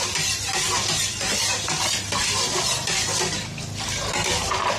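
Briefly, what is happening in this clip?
Metal spoon stirring milk and sugar in a large metal cooking pot, scraping and clinking often against the pot's sides and bottom.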